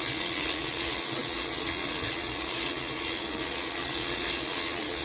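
Diced ham frying with sliced mushrooms and onion in oil in a nonstick pan: a steady sizzle, with a faint steady hum underneath.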